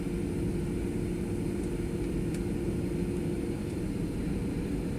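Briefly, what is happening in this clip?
Boeing 737 jet engines and airflow heard inside the cabin from a seat beside the engine: a steady roar with a constant hum underneath.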